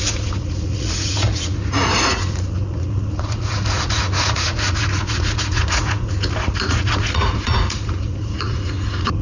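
A knife sawing back and forth through a toasted tortilla wrap on a ceramic plate, a rapid crisp crackling. Two sharp knocks follow about seven and a half seconds in, with a steady low hum underneath.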